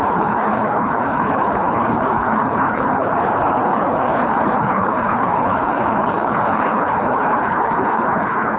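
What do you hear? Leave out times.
Road traffic: cars driving past one after another on a multi-lane road. The rush of tyres and engines is steady, and it swells several times as single cars go by.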